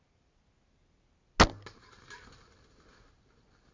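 A crossbow fired at a wild boar: one sharp, loud crack about one and a half seconds in. Fainter scuffling and knocks follow and die away over the next two seconds.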